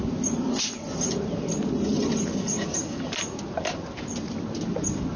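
Sharp clicks and taps from a cleaning rod being worked at the muzzle of a Mosin-Nagant rifle to push a swab through its bore, the loudest a little under a second in and again past three seconds. Throughout, short high bird chirps repeat about once or twice a second.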